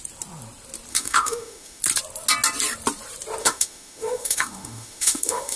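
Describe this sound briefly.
Metal utensils clinking and scraping in an aluminium cooking pot.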